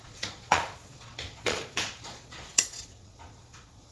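A metal fork clinking and scraping against a ceramic dinner plate while eating, about six short sharp clinks in the first three seconds, the loudest about three-quarters of a second in and just before three seconds.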